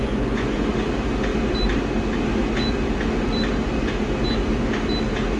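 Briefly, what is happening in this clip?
Photocopier touchscreen control panel giving a short, high beep for each tap of a setting button, about a dozen beeps at irregular intervals, each with a faint click, over a low steady hum.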